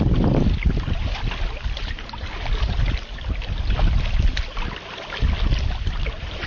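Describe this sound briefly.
Water lapping and splashing against a moving kayak's hull, with wind rumbling on the microphone.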